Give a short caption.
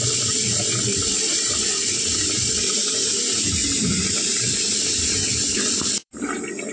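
Egg and potato curry simmering in an aluminium pot on a gas stove: a steady hiss with soft irregular bubbling.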